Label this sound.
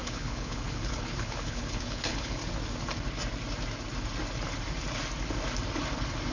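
frying food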